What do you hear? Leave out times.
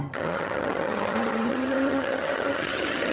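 Electric countertop blender running steadily, liquidising stale bread soaked in milk and condensed milk for a bread pudding batter.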